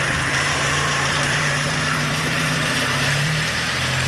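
Land Rover Series pickup's engine running as it drives slowly past and away, its pitch rising a little near the end.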